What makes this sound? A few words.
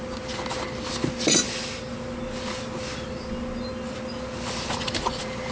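pliers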